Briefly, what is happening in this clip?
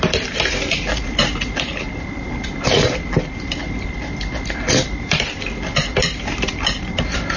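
Metal spoon and chopsticks clinking and scraping against a ceramic plate of braised-fish sauce: many irregular light clicks with a few longer scrapes, over a faint steady high tone.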